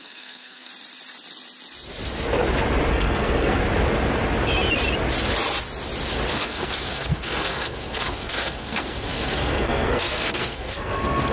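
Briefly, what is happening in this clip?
A compressed-air metal-cutting torch on steel, its air jet hissing loudly.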